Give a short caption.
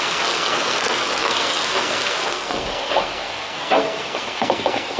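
Burger patties sizzling in oil on a cast-iron griddle over a wood fire, a steady hiss dotted with small crackles.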